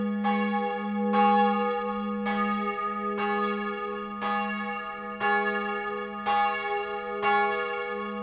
Baumgartner Höhe, Wien-Penzing, Österreich - Church bells of Steinhof
Bells of the church by Otto Wagner, Angelus at 7pm; recorded with XY-90° Zoom H6
28 September 2018, ~19:00